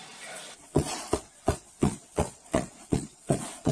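A pet's tail thumping again and again against a leather sofa cushion, about three thumps a second, starting about a second in.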